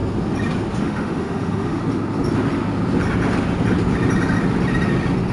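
Inside a Mercedes-Benz Citaro C2 city bus on the move: a steady low drone of engine and drivetrain with road noise and light rattles of the body, growing slightly louder about halfway through.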